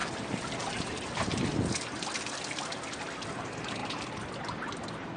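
Water running from an outdoor foot-rinse shower, splashing onto slatted wooden deck boards and over a foot in a sandal.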